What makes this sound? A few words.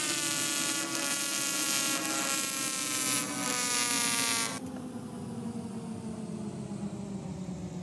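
TIG welder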